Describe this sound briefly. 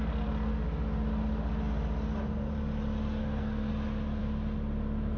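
Crane truck's diesel engine running steadily, heard from inside the operator's cab, its sound shifting a few times as the engine works.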